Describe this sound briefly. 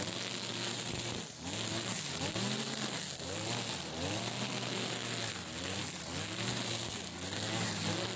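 Husqvarna 542RBS backpack brush cutter's 42cc two-stroke engine running with its nylon trimmer line cutting short grass. The engine's pitch keeps rising and falling as it works.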